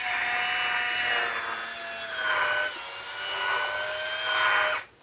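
Electric wine opener's small motor whining as it turns its corkscrew in a wine bottle's cork. The whine swells and eases, dips slightly in pitch about two and a half seconds in, and cuts off about four and a half seconds in.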